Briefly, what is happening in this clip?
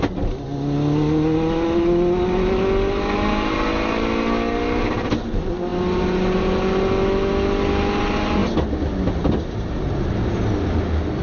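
Vauxhall VXR car engine revving hard at full throttle on a drag-strip run.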